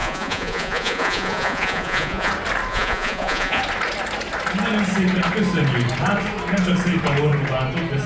Classroom, Cluj-Napoca, Romania - (-196) Folk performance
Recording from a street-level window of a performance or rehearsal in a classroom at basement level.
Cluj, România, 31 May